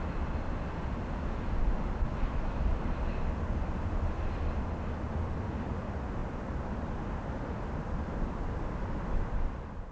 Köln West, freight train
freight train at night, station köln west. these trains can be heard all night in this area.